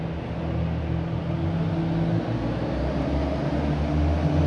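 Kawasaki motorcycle engine running as it is ridden inside a large, empty steel hangar. The engine note shifts about halfway through and grows louder toward the end.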